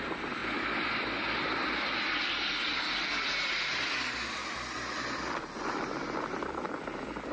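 Lockheed C-130 Hercules's four turboprop engines droning through a low-level pass, loudest about two and a half to three and a half seconds in, with the pitch falling as the aircraft goes by. The sound changes abruptly about five and a half seconds in.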